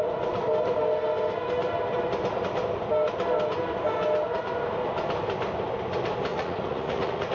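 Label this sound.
train horn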